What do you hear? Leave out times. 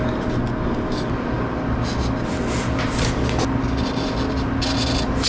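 Felt-tip marker scratching in short, faint strokes along a steel rule on an aluminium wing spar, with a couple of light taps, over a steady low background hum.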